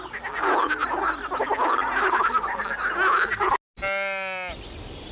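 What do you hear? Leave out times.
Sheep bleating.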